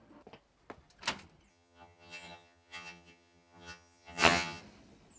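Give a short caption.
A security screen door and front door being opened and shut: a string of clicks, rattles and knocks.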